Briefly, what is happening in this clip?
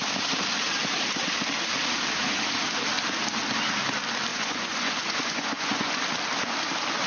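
Torrential downpour pounding a paved street, a dense, steady hiss of heavy rain and splashing water that holds at an even level throughout.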